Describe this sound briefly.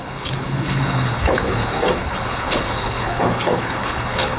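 Ratchet straps being worked to tie a pickup down on a car trailer.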